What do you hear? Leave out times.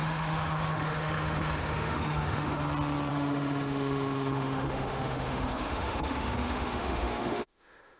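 Homemade coaxial helicopter's engine and rotors running steadily at full power, an uneven, spluttering note that the builder puts down to exhaust tuning.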